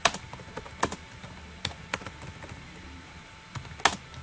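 Computer keyboard being typed on: separate key strikes at an uneven pace, with two louder strikes, one just after the start and one about four seconds in.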